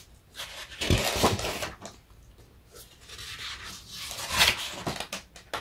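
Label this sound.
book pages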